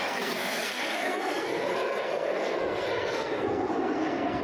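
Giant-scale turbine-powered RC model Tornado jet flying past, a loud rushing jet sound. The tone sweeps down and then back up as it passes, and a thin high turbine whine drops in pitch about a second in.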